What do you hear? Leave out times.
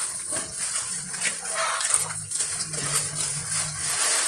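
Pigs feeding on a pile of cut grass leaves: irregular chewing, snuffling and rustling of the leaves, with intermittent low sounds from the animals.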